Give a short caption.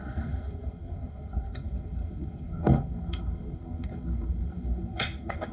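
Torx action screws being undone from a CZ 455 rifle's stock, with metal-and-plastic handling noise.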